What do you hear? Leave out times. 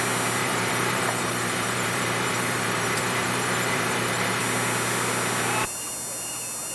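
Steady low hum under an even hiss of background noise, with a few faint steady tones in it.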